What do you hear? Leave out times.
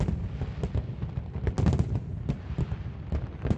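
Aerial fireworks display: a dense barrage of shell bursts, sharp bangs and cracks following one another with no pause over a continuous low rumble.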